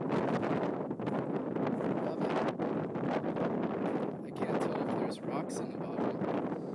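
Wind buffeting the camera microphone, a loud, rough, uneven rumble.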